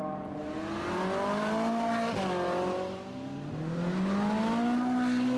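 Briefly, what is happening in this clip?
Ferrari sports cars accelerating hard past one after another, each engine rising in pitch and dropping sharply at every upshift, again and again through the gears.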